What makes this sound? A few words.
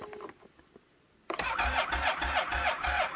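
snowmobile engine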